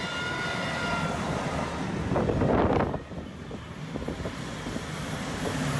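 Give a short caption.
John Deere S790 combines driving by on the road.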